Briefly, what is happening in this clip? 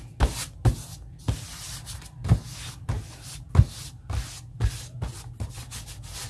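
Paper being rubbed and handled by hand.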